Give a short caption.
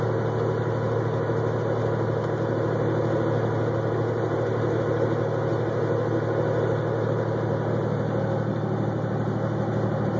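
Diesel semi-truck engine and road noise at highway speed, heard inside the cab: a steady, unchanging drone.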